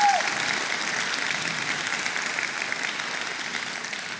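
A congregation applauding, the clapping slowly dying away.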